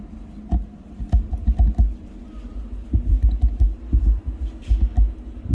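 Irregular low thumps and rumbling from a handheld camera being carried while walking: footsteps and handling knocks on the microphone.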